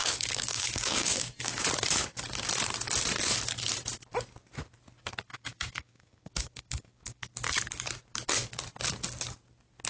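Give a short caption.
Packaging being torn open and crinkled by hand in irregular scratchy bursts, with a couple of short pauses.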